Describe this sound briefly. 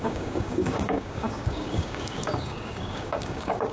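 Goats biting and chewing tomatoes from a hand: irregular sharp smacks and crunches of wet fruit being eaten.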